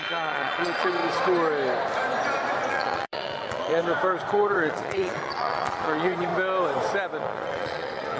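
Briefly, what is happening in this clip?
Basketball game in a large gym: a ball bouncing on the hardwood and players' and spectators' voices calling out, with the hall's echo.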